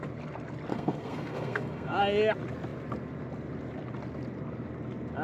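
A man's voice calls out a short drawn-out word twice, about two seconds in and again at the end. Under it is steady wind and sea noise with a faint low hum.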